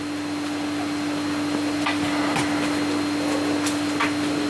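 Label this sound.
hum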